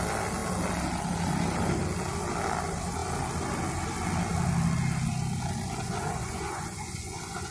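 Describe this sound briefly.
Backpack brush cutter with a Honda GX four-stroke engine running at high revs while its nylon line cuts grass.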